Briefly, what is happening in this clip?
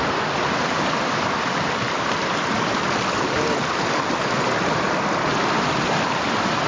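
Fast-flowing, swollen rocky creek rushing over stones close by: a loud, steady rush of water.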